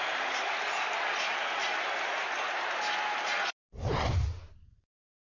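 Football stadium crowd noise, steady, which cuts off abruptly about three and a half seconds in. A loud whoosh transition effect follows, sweeping from high down into a low rumble and fading within about a second, then silence.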